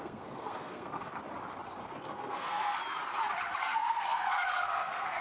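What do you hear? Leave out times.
Car tyres screeching as a sedan drifts sideways at high speed, over engine and road noise.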